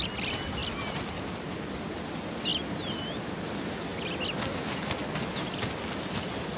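Grassland ambience: insects trill steadily in a repeating pulse, and short bird chirps and whistles come now and then.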